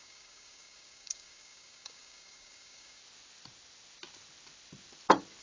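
Scattered small clicks and taps of hands handling a plastic squeeze bottle and tools on a work table, with one louder knock about five seconds in.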